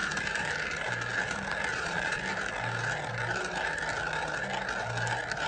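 Marbles rolling round and round inside the clear plastic spiral funnel of a toy marble run, a steady whirring rumble.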